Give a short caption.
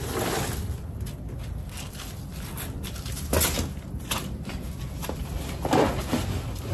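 A garden rake scraping and rustling through dry fallen leaves on paving and soil, in a string of separate strokes with pauses between them.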